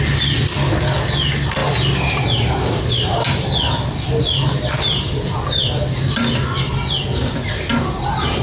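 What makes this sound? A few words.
bird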